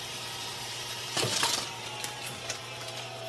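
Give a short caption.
A rapid mechanical clatter over a steady hum.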